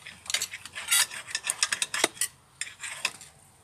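Knife and fork scraping and clinking on a plate while cutting grilled meat: a string of short, irregular clicks and scrapes.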